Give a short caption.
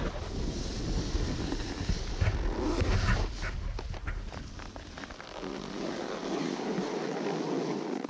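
Wind buffeting a helmet-level action camera's microphone while a snowboard slides and scrapes over hard-packed snow on a downhill run.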